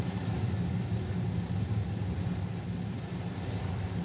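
Steady low rumble of a car's engine and tyres on a wet road, heard from inside the cabin, under an even hiss of heavy rain on the car.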